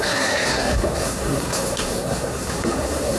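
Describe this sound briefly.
A cloth wiping a whiteboard.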